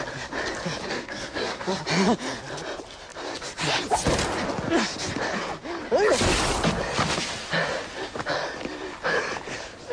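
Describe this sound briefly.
People running hard through forest, their feet crashing and snapping through dry undergrowth, with panting and shouting voices.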